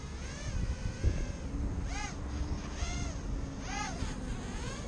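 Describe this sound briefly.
Micro quadcopter's Racerstar 1306 brushless motors on a 3S battery, whining as it flies, the pitch swooping up and down with each burst of throttle.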